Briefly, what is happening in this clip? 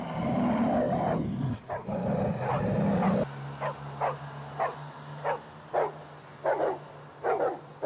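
An animal growling in long, deep, loud stretches.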